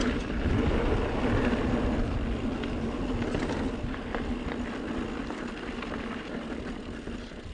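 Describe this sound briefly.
Mountain bike riding down a dirt singletrail: tyres rolling over dirt and rocks, with frequent rattles and knocks from the bike, and wind buffeting the helmet camera's microphone.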